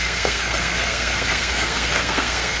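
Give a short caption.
Battery-powered Thomas TrackMaster toy engines running around plastic track: a steady whirring rattle of small motors and wheels.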